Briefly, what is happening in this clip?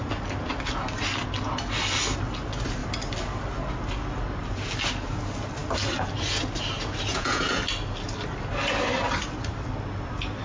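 Chopsticks clicking and scraping against a ceramic rice bowl again and again, with close-up chewing of rice and meat between the clicks.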